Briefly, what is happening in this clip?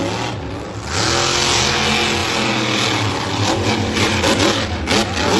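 Several monster trucks' engines revving, their pitch rising and falling over and over.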